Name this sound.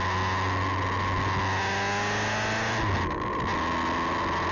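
vehicle engine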